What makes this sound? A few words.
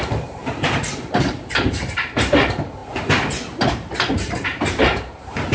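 box making machine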